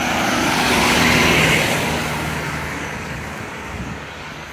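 Mercedes-Benz Sprinter van driving past: engine hum and tyre noise swell to their loudest about one and a half seconds in, then fade as it goes away.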